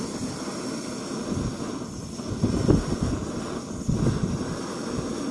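MSR Pocket Rocket canister stove burning after ignition, a steady roaring hiss from the burner flame. A couple of low knocks about two and a half and three and a half seconds in as the pot is set down on the burner's supports.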